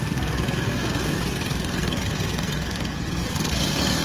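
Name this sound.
go-kart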